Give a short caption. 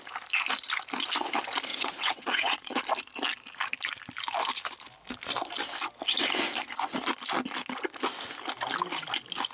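Close-miked chewing and biting of a whole cooked octopus: dense wet mouth clicks and smacks.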